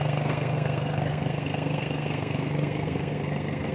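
A small engine running steadily at idle: an even low hum with a fast regular pulse.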